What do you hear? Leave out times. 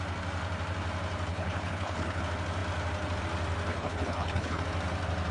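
Kubota SR40 combine harvester working in a rice field: its diesel engine and threshing machinery run steadily with a low hum.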